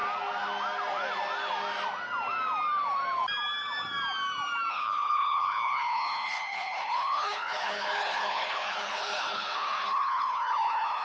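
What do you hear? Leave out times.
Sirens of several fire engines sounding together: overlapping wails rising and falling.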